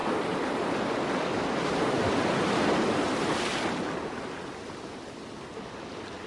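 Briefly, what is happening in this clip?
Ocean surf breaking on a beach.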